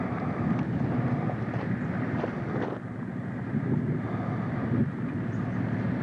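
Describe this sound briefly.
Wind buffeting a camcorder's built-in microphone in a steady rumbling rush, with a few brief knocks from the camera being handled.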